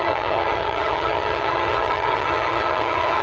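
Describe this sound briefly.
Amtrak passenger train's locomotive horn sounding two long blasts as it approaches.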